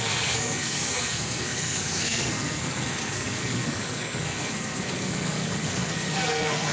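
Steady hiss of a water jet from a hose spraying a car's windshield and bodywork, swelling louder briefly three times as the spray sweeps across.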